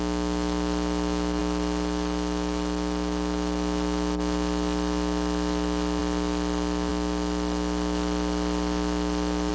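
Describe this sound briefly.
Steady electrical mains hum with a buzzy edge, unchanging in pitch and level, with no other sound heard over it.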